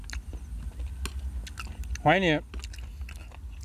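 Close-up chewing of crunchy golden apple snail salad: many sharp crunching clicks scattered through, over a steady low rumble.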